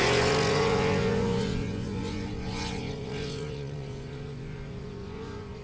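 Off-road vehicle engine held at a high, nearly steady pitch just after a rev, slowly getting quieter.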